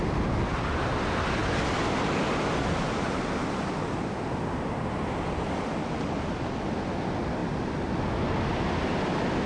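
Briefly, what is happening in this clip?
Surf breaking and foam washing up a sandy beach in a steady, continuous rush, with wind buffeting the microphone.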